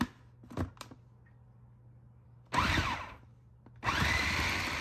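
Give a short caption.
An electric food chopper mincing chunks of raw beef with onion and spices.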